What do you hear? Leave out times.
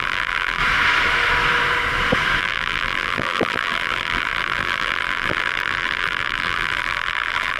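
Airbus A380-861's four Engine Alliance GP7270 turbofans running at raised power while the airliner holds still on the runway: a static engine run-up before takeoff.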